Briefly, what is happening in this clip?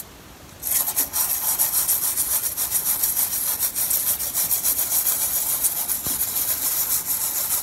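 Toothbrush bristles scrubbing a small water turtle's shell in rapid strokes, a scratchy rubbing.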